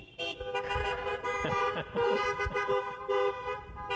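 Several car horns honking at once as a greeting: a few short toots, then long overlapping held blasts at different pitches.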